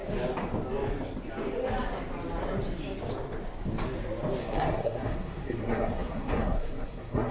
Jacksons of Reading, Reading, UK - Vintage tills before auction
In January 2014, Jacksons of Reading ceased trading and held an auction to sell off all the assets of the family-owned department store. It was a momentous, sad, historic occasion and involved opening the entire building up so that people could see all the items for sale on the evening before the auction. The whole building was opened up in ways it never previously had been, and I was able to record some of the sounds of the old furniture of Jacksons of Reading, such as these old wooden tills with bells inside.